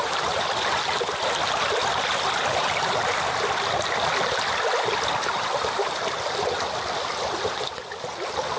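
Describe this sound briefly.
Spring snowmelt stream running fast and shallow over flooded forest ground, a steady babbling and splashing of water.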